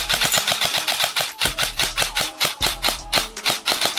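Airsoft electric gun firing rapid full-auto bursts, a fast even string of sharp clacks of roughly ten or more shots a second with short breaks between bursts.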